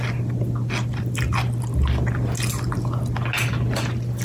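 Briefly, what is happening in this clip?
Close-up eating sounds: a person chewing food with scattered soft mouth clicks and smacks, over a steady low electrical hum.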